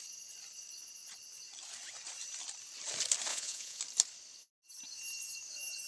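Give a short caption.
Hands scraping and brushing loose soil in a freshly dug yam hole.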